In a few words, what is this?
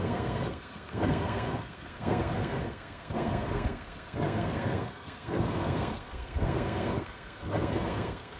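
buttermilk sloshing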